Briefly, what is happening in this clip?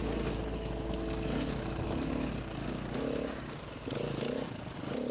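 Dirt bike engine running under the rider.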